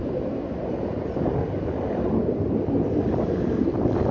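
Military fighter jets flying overhead, their jet engine noise a steady, continuous rumble.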